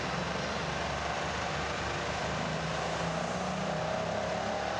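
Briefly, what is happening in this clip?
Turbocharged diesel garden pulling tractor's engine running hard at steady high revs under load.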